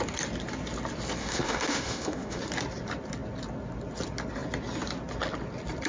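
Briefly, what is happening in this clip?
Tissue paper and plastic packaging crinkling and rustling as hands pack a small shipping box, with scattered light taps and clicks.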